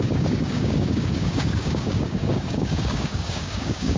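Wind buffeting a phone's microphone out on the sea: a loud, gusting rumble, with the rush of open water beneath it.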